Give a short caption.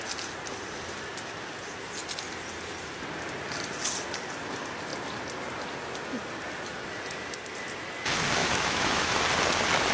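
Steady rain falling, heard from under shelter.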